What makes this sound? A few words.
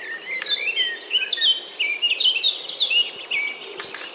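birds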